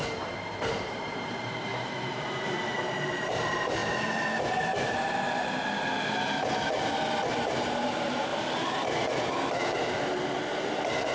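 Tōkaidō Line electric commuter train pulling out of the station: its motors whine in several tones that sink slightly and then climb as it gathers speed, while wheel clicks over the rail joints come faster from about three seconds in.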